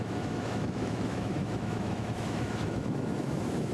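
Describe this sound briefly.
Wind buffeting the microphone on a boat under way, over the steady hum of its prototype Honda BF90 four-stroke outboard motor and the wash of water.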